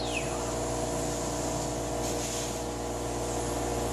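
Thermwood CNC router and its shop equipment running with a steady mechanical hum made of several held tones. A high whine falls steeply in pitch and dies away about half a second in.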